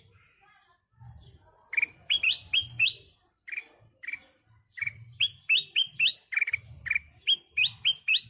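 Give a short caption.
Ruby-throated bulbul (kutilang emas) singing.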